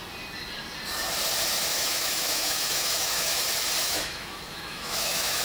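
Kitchen tap running into a sink: a steady hiss of water turned on about half a second in for about three seconds, shut off, then run again for about a second near the end.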